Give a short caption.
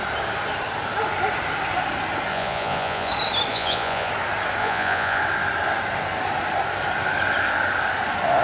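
Small birds chirping now and then over a steady background hiss.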